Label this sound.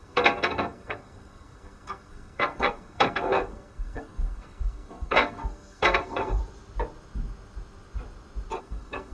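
cookware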